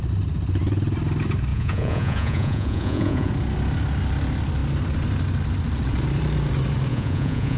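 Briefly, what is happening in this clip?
Enduro dirt bike engine running as it is ridden, the engine note rising and falling with the throttle.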